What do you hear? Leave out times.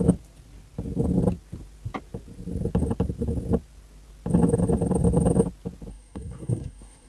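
Mechanical pencil lead scratching across a toned drawing board in short sketching strokes, about six rasping strokes with brief pauses between, close-miked.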